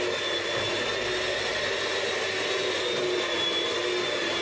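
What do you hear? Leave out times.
Electric hand mixer running steadily on its top speed, beating cake batter in a bowl, a constant motor whine that wavers slightly in pitch.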